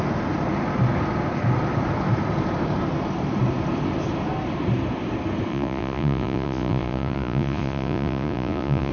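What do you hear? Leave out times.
Fire engines passing in a parade, their engines running under a siren that winds down.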